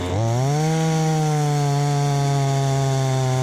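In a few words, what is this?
chainsaw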